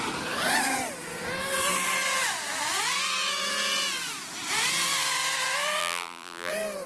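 Motors and propellers of a Martian II FPV racing quadcopter whining overhead, the pitch swinging up and down several times as the throttle is punched and eased.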